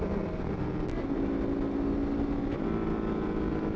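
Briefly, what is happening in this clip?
Motorcycle engine heard from the rider's position, its pitch climbing and dropping back again and again as through gear changes and corners, over a steady low rush.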